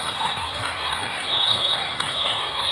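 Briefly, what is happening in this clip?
Indoor sports-hall ambience between volleyball rallies: a steady wash of scattered voices and crowd chatter from players and spectators, with no ball contact or whistle standing out.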